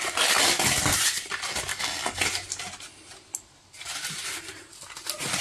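Cardboard of a frozen pizza box and its paper wrapper being handled and pulled open: two short rustling strokes in the first second, then faint occasional rustles.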